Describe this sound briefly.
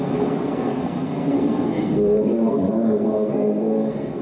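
Soundtrack of a camcorder home video of Hurricane Katrina's storm wind, played through a hall's loudspeakers: a steady, train-like rush of wind, with people in the house talking over it.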